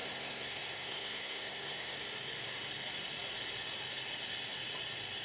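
1 kW handheld laser welding gun running a weld bead, a loud steady hiss of shielding gas and the weld that cuts off suddenly near the end.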